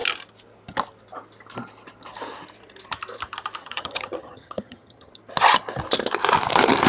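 Plastic shrink wrap being torn and crinkled off a sealed trading-card booster box: a few light clicks and handling noises at first, then loud, dense crackling from about five and a half seconds in.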